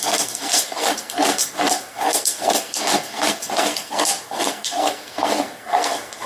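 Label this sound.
hairbrush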